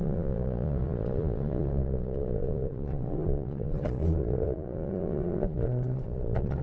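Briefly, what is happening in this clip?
Renault Clio 4 RS's turbocharged 1.6-litre four-cylinder engine at track speed, its revs repeatedly rising under acceleration and falling with braking and gear changes.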